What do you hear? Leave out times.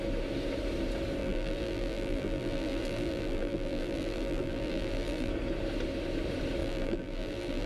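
Steady drone of a C-130 Hercules's four turboprop engines with wind rushing past the open jump door, heard from the door in flight.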